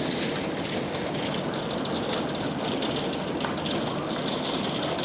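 Heavy rain mixed with hail in a strong wind: a steady, dense rush with many small, sharp ticks of drops and hailstones striking.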